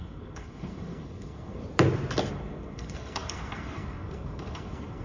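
Tie-down rope being pulled free of the wing strut's tie-down fitting: a light metallic clink at the start, a loud knock about one and a half seconds in followed quickly by a second, then a few faint taps.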